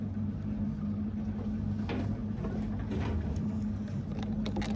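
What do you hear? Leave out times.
Boat engine idling steadily, a constant low hum, with scattered short clicks and knocks.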